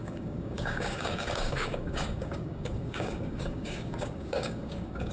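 Hands handling a tablet keyboard case and its cardboard packaging: scattered light taps, rubs and scrapes as the case is set into the box insert.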